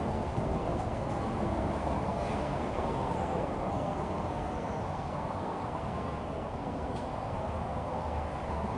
Peiying Rd., Zhongli Dist. - Next to the highway
Next to the highway, traffic sound
Zoom H2n MS+XY
Zhongli District, Taoyuan City, Taiwan